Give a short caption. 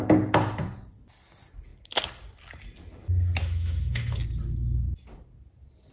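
Eggs knocked against the rim of a stainless steel mixing bowl and cracked open by hand.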